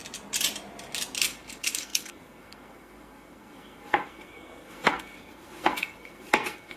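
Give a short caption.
Kitchen utensils clinking and knocking against dishes. A run of quick clinks comes first.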